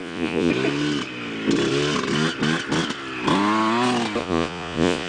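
Dirt bike engine revving up and down over and over as it is ridden, its pitch climbing with each twist of the throttle and dropping back between. The biggest climb comes about two-thirds of the way through, as the bike is pulled up into a wheelie.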